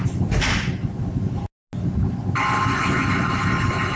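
Rustling and knocking from someone moving right beside the microphone, with one sharp knock about half a second in. Just before halfway the sound cuts out completely for a moment, then comes back as a steady hiss with a thin high whine.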